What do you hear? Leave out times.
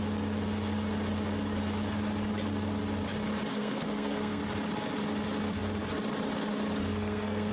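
Heavy diesel engine of a Caterpillar 336D hydraulic excavator running hard and steadily as it digs and loads a dump truck. Its note dips slightly now and then, with a few faint knocks.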